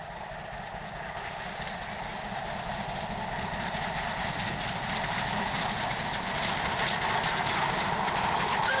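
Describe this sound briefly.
Steam-hauled express passing.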